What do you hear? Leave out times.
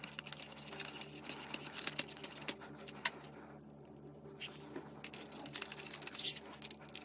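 Hands assembling and handling a Benelli M2 SP semi-automatic shotgun: rubbing and light scraping of parts.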